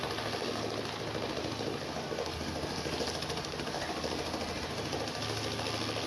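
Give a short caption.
Light helicopter hovering low overhead: the steady, fast beat of its main rotor over the drone of its engine.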